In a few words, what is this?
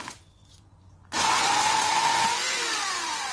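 chainsaw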